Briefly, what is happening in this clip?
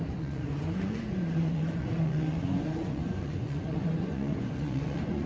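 Freight hopper wagons rolling past on the rails: a steady low droning hum from the wheels, which wavers up in pitch now and then.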